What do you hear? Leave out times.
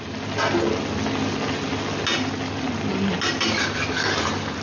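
A metal spatula stirs cooking turnip and greens in a steel kadhai, scraping and clinking irregularly against the pan.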